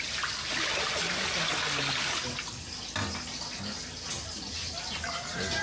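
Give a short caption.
Tap water running into a sink while hands wash under it, with a few sharp knocks of things handled at the sink.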